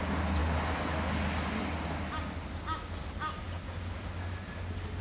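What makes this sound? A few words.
bird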